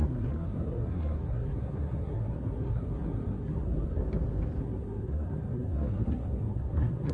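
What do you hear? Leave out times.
Car driving slowly on a village road.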